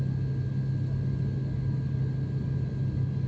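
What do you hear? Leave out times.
Cabin drone of a Novoair ATR 72-500 turboprop's engine and propeller, heard from a window seat beside the propeller. It is a steady hum with a strong low tone and a few fainter, higher steady tones.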